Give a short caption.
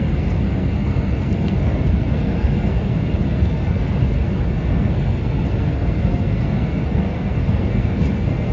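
Steady engine and airflow noise inside an airliner cabin on final approach.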